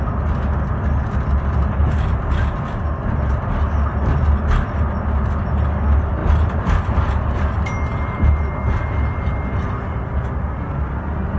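Onboard sound of a Scania K320IB bus under way: a steady low rumble from its five-cylinder diesel engine and drivetrain, with occasional clicks and rattles of the cabin fittings. A faint thin tone is held for about two seconds midway.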